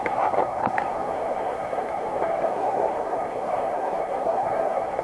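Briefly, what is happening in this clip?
Steady rush of creek water flowing over a shallow, rocky stretch.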